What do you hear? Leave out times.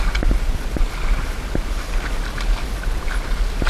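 A hooked striped bass thrashing and splashing at the water's surface beside a kayak.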